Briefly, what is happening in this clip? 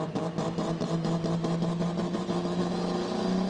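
Modified 4x4 pulling truck's engine revving up as it launches.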